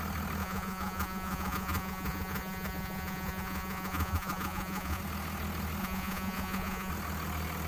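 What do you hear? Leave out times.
Heavy vehicle engine idling steadily with a constant low hum.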